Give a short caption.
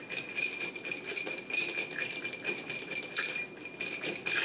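Ice cubes clinking and rattling against a tall drinking glass as a drink is stirred with a drinking straw: a continuous run of small clicks, with a faint steady ring from the glass.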